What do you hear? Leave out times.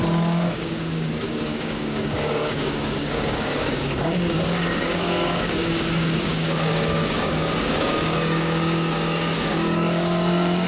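Racing Opel's engine heard from inside the cockpit under hard acceleration. The revs are held high, with short dips at gear changes.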